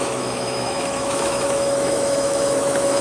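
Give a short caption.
Dyson DC14 upright vacuum cleaner running steadily with a high motor whine, its level swelling and easing gently as it is worked over the carpet.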